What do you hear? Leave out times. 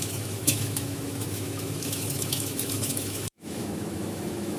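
Kitchen tap running into a stainless steel sink while a mango is washed under it by hand, water splashing over the fruit and hands with a few sharper splashes.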